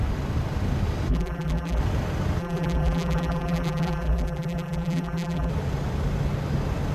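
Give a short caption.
Steady low drone of a large cruise ship's Sulzer diesel engines as it passes under way, with a constant low hum.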